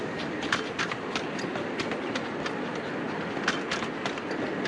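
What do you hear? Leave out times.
Open passenger cars of a 15-inch gauge miniature railway rolling past on the track.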